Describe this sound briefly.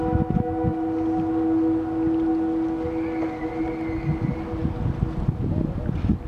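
Steam whistle of the Minne Ha Ha paddlewheel steamboat sounding one long chime blast of several notes at once.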